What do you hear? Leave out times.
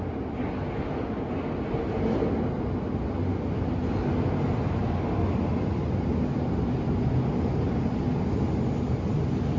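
Electric commuter train running through a station platform without stopping.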